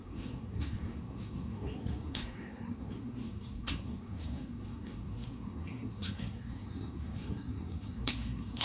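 Close-up mouth sounds of a person chewing a fried Indonesian spring roll (lumpia), with a few soft crunches. Near the end comes a much louder crunchy bite into a fresh piece dipped in peanut sauce. A low steady hum runs underneath.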